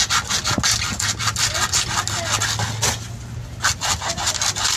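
Kitchen knife scraping and cutting into the thick, fibrous stalk of a dudh kochu (taro) plant in a quick, uneven run of rough strokes, with a short pause partway through.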